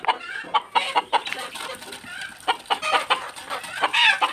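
Village chickens clucking: many short calls in quick, irregular succession, with one louder, higher call about four seconds in.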